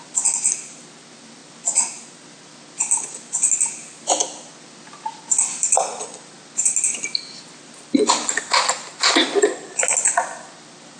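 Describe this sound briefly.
Irregular clicking of a computer mouse and keyboard, in scattered short runs.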